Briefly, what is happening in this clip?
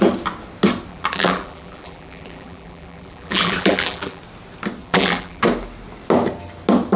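Hand tool scraping a small metal fuel-line fitting taken off the old fuel pump, cleaning it before it goes onto the new pump.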